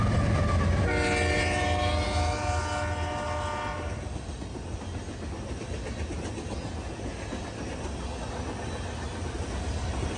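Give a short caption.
BNSF freight train passing: the diesel locomotives' engines grow louder to a peak as they go by.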